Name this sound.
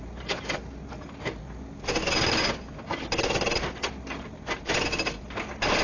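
hydraulic breaker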